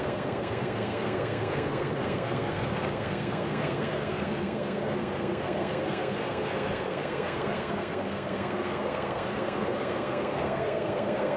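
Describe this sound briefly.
Freight cars of a mixed freight train rolling past close by: a steady, loud rumble and rattle of steel wheels on rail, with wheels clicking over the rail joints.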